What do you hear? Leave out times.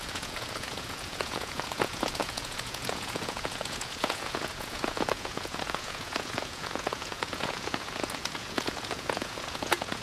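Rain falling on a tarp shelter: a steady hiss of rain with many sharp drop taps scattered throughout.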